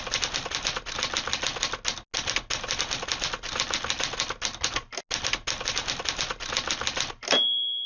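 Typewriter keystrokes, a quick run of sharp clacks about six to eight a second with short pauses between runs, as a quote is typed out; a typewriter bell dings right at the end.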